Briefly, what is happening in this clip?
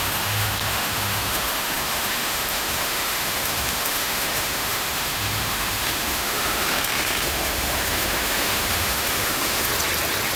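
Heavy rain falling steadily as an even hiss.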